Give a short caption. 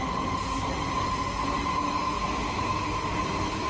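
E235 series Yokosuka Line electric train pulling out of the station: its inverter-driven traction motors give whining tones that rise in pitch as it gathers speed, over the rumble of the wheels on the rails.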